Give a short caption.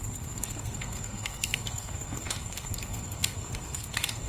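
Wood campfire crackling.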